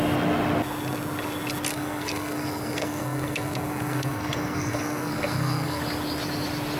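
Scattered light clicks and taps of small metal parts as a clamp and lever are worked onto a power weeder's handlebar, over a steady low hum.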